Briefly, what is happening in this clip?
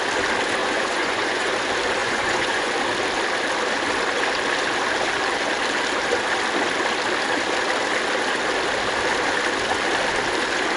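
Small mountain stream rushing over rocks, a steady sound of running water.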